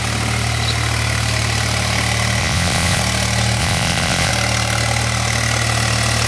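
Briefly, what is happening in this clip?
Swaraj 735 FE tractor's three-cylinder diesel engine running steadily under load as it churns through a flooded paddy field, with water and mud splashing.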